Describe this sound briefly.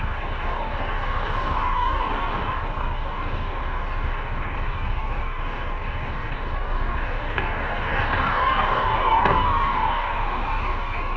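Motorcycle engine idling steadily while stopped, with three louder swells of noise that rise and fade.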